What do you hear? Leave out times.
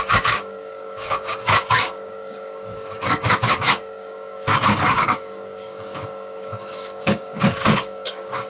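A metal spoon scraping seeds and pulp out of a halved Hokkaido pumpkin, with irregular scrapes and sharp knocks and taps against the pumpkin shell and a plastic cutting board. A faint steady hum runs underneath.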